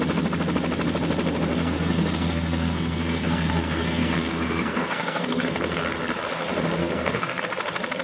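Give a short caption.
Bell 206B3 JetRanger helicopter lifting off and moving away in a low hover: the steady high whine of its Allison 250 turboshaft over the noise of the main and tail rotors.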